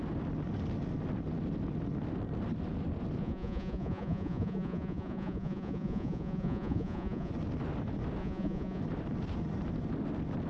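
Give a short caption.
Bajaj Pulsar's single-cylinder engine held flat out near redline at top speed, a steady drone that does not rise or fall, with heavy wind noise buffeting the microphone.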